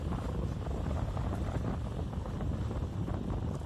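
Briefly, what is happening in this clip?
Outdoor street ambience dominated by wind rumbling on the microphone, with low vehicle engine rumble.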